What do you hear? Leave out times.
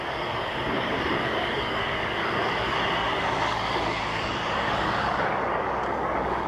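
Jet engines of a Boeing 747-8F freighter, four GEnx turbofans, running at taxi power: a steady whine and rush.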